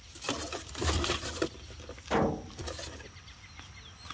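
Handling noises as a small item is picked up off a truck's tailgate and turned over in the hands, with one sharper knock about two and a half seconds in. Faint bird chirps in the background.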